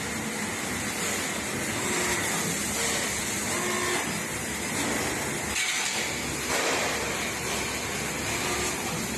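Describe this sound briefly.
Steady machinery hum and hiss in a sheet-metal workshop around a running CNC press brake, with no distinct strikes or bends, and a few faint short tones now and then.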